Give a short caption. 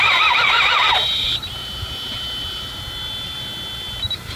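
Small electric motor and gears of an RC scale crawler whining under strain, the pitch wobbling up and down as the winch struggles to pull the truck out of the mud.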